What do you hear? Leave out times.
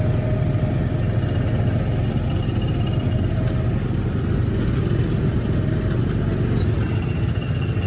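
Small gasoline engine of a Tomorrowland Speedway ride car running at a steady drone while being driven along the track.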